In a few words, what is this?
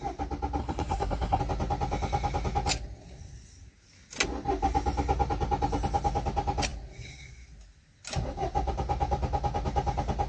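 car starter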